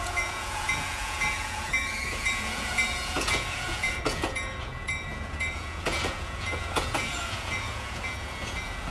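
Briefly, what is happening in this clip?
Metra commuter train of bilevel gallery cars rolling past, with a low diesel rumble and the wheels clicking over rail joints.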